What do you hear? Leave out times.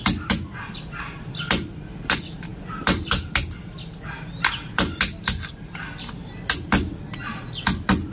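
Hammer blows chipping at a concrete hollow-block wall.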